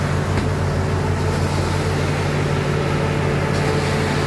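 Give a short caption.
Engines of a concrete mixer pump and the truck mixer feeding it, running steadily.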